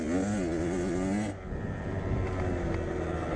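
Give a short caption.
Dirt bike engine under way, its revs climbing and falling again and again as the throttle is opened and closed through the gears, with a few brief drops off the throttle.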